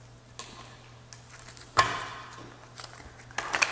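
A deck of tarot-style cards handled and shuffled by hand on a hard countertop: soft handling at first, a sharp slap of the cards about halfway through, then a run of quick crisp card flicks near the end.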